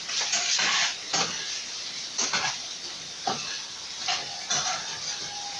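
Light clicks and knocks of a kitchen utensil against cookware on a gas stove, about a dozen at uneven spacing, the loudest about a second in.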